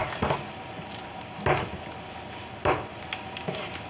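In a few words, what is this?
wooden spoon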